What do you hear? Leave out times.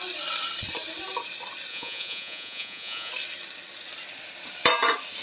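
Chana dal sizzling as it fries in hot oil in a pressure cooker, stirred with a metal ladle that scrapes and now and then knocks against the pot.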